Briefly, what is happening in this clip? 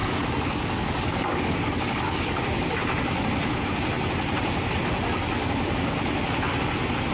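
An engine running steadily, with a few sharp knocks of stone on stone as blocks are set into a masonry wall.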